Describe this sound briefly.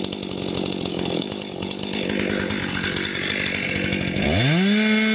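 Chainsaw running under load through wood at a steady, lowered pitch.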